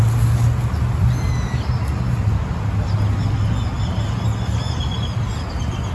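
A steady low rumble throughout, with small birds chirping and whistling faintly from about one and a half seconds in until near the end.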